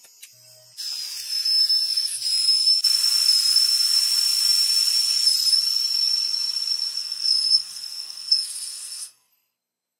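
CNC mill spindle whining at high speed while drilling holes in a steel die blank, over a steady hiss from a spray nozzle aimed at the drill. The whine dips briefly in pitch a few times, then the whole sound cuts off abruptly about nine seconds in.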